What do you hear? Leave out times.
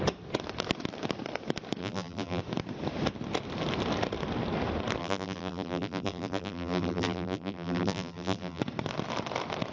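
A large fireworks show: a continuous barrage of aerial shells bursting, the bangs coming thick and fast with crackling in between and no pause.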